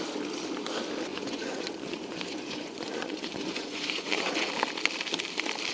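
Mountain bike in motion: a steady rush of tyre and wind noise with scattered light clicks and rattles.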